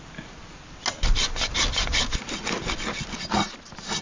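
Knife scraping scales off a rockfish, a quick, irregular run of rasping strokes.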